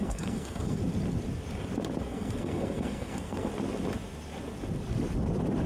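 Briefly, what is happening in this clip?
Wind buffeting the microphone over river ice, with a few scattered knocks as the canoe and ice chunks shift against each other.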